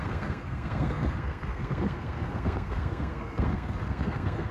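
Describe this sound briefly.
Ride noise inside a moving passenger train: a steady rush of wind with the wheels knocking over the rails.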